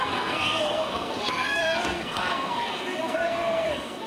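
Boxing crowd in a hall shouting and cheering during an exchange of punches: many voices call out at once over a steady din, with one high shout standing out about halfway through.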